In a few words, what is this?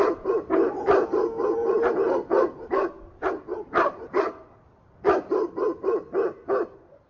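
dog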